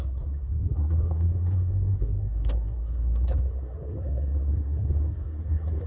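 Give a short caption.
Toyota Carina being driven, heard from inside the cabin: a heavy low rumble of engine and road noise.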